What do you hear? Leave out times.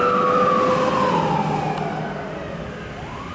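Emergency vehicle sirens wailing.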